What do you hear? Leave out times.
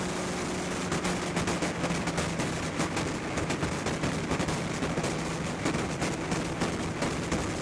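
Ultralight aircraft engine running steadily at cruise power, with a constant droning note.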